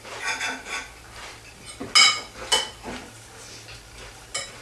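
Metal cutlery clinking and scraping against a cereal bowl and a plate while eating: a few sharp, briefly ringing clinks, the loudest about two seconds in.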